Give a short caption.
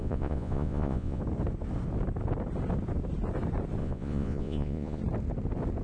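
Traffic noise heard from inside a moving vehicle: the steady rumble of its engine and tyres, with other cars and motorcycles on the road.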